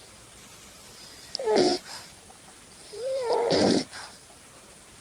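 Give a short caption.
A sleeping puppy snoring.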